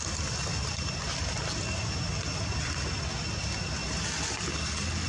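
Steady low wind rumble on the microphone, with a few soft clicks and rustles of dry leaves as a baby monkey moves over them, the sharpest about four and a half seconds in. A faint steady high-pitched tone runs under it.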